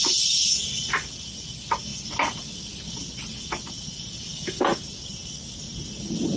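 A brief high hiss at the start, then irregular metal clicks and taps as a wrench works the nut on the leveling valve's linkage rod. Two of the clicks, one partway through and one about two-thirds in, stand out as the loudest.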